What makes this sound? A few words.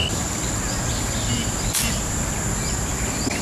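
golf shot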